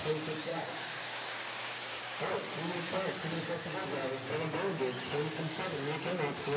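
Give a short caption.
Voices talking over a steady hiss, with the high whine of electric 1/8-scale RC buggies rising and falling as they race on the dirt track.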